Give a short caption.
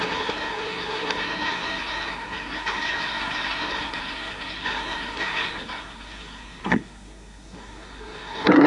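A few soft clicks of switchboard keysender buttons being pressed over a faint hiss.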